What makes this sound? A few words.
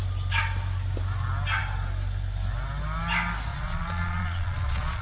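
cattle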